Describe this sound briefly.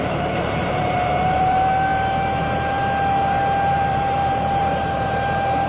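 Tractor-mounted air-blast mist sprayer running at work.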